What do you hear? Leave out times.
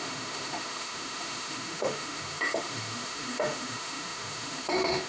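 A wooden spoon stirring chopped carrots and onion frying in a stainless steel pot, knocking against the pot in irregular clicks over a steady low sizzle.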